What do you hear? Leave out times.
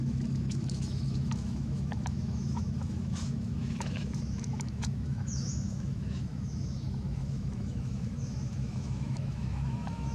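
Dry leaves rustling and crackling in sharp little clicks as a baby macaque forages among them, over a steady low hum.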